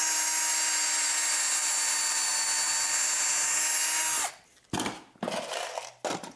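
Power drill with a countersink pilot bit running at a steady speed as it bores a pilot hole through a wooden gunwale block, then winding down and stopping about four and a half seconds in. A few knocks follow.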